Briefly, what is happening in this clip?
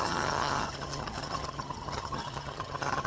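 Yamaha PW80's small two-stroke single-cylinder engine, ridden off-road, revving up and dropping back several times as the throttle is worked.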